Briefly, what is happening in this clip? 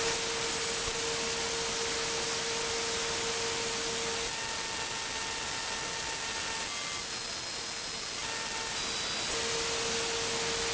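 Static hiss from an HDSDR software-defined radio set to wideband FM, where no station's audio comes through: the receiver is failing to demodulate local FM broadcasts.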